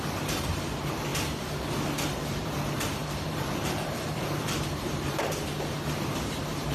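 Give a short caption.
Aoger automatic die-punching machine for corrugated board running.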